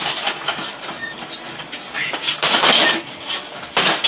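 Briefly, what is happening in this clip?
Boxing gloves punching a hanging RDX heavy bag in short combinations.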